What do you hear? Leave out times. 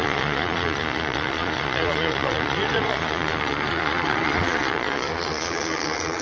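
A tractor engine runs steadily while driving along a road, heard from on board.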